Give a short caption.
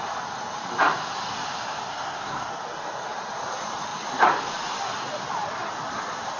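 Small steam tank engine hissing steam steadily as it creeps slowly into the platform.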